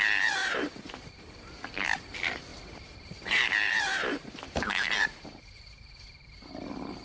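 Male koalas fighting, giving loud harsh screams that fall steeply in pitch, the longest about half a second in and about three and a half seconds in, with several shorter cries between and after.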